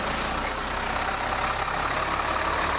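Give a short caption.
Tokai Bus route bus pulling away from the stop and driving off, its diesel engine running steadily.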